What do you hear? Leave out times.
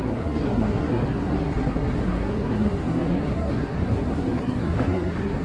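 A steady low rumble with a faint hum in it, unchanging throughout.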